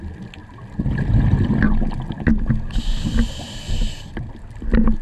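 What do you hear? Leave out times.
Scuba diver breathing through a regulator underwater.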